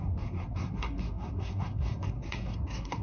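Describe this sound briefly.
Scissors snipping open a sheet-mask packet.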